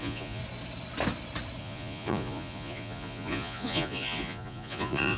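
A few sharp isolated clicks and knocks over a low steady hum, with a brief hiss about four seconds in and a quick cluster of knocks near the end.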